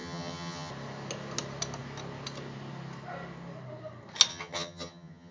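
Light metallic clicks of a wrench on the crankshaft nut of a Honda XRM125 engine, turned by hand toward top dead center, with a cluster of sharper clicks about four seconds in. A steady low hum runs underneath and stops about three and a half seconds in.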